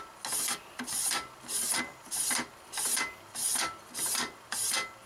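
Free-float handguard being spun by hand onto the fine threads of an AR-15 barrel nut: a rasping, rubbing stroke with each turn, repeating about every 0.6 seconds.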